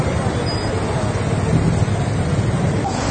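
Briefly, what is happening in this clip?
Street ambience of onlookers chattering in the background over a steady low rumble of traffic and wind buffeting the microphone.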